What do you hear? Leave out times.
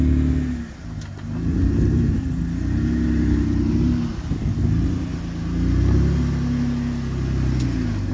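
Off-road Jeep engine at crawling revs while the Jeep manoeuvres, rising and falling again and again in short throttle blips.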